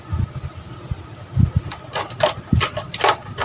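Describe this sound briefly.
Handling sounds of a wooden plank and a parang being moved about and laid down: low rumbles and scattered knocks.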